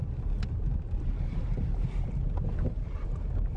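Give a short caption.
Car running, heard from inside the cabin.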